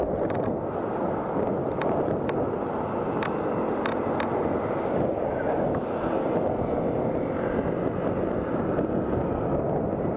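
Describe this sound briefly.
Steady rush of wind and road noise from riding an electric scooter through city traffic, with a few short clicks along the way.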